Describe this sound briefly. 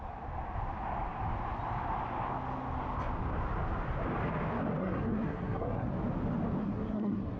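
Military jet flying past.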